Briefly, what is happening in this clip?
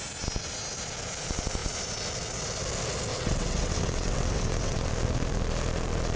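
Jet airliner engines heard from the ground as the plane climbs overhead.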